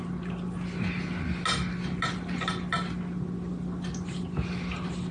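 A few light clicks and clatters of a plate and nacho chips being handled at the table, over a steady low hum.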